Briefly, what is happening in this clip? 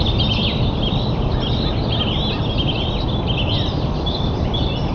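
Many small birds chirping and twittering over a steady low background noise.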